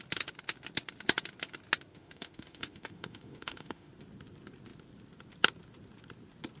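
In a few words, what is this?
handling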